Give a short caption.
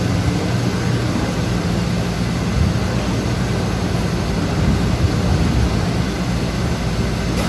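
Steady low hum and rumble of background noise, with a few faint light clicks.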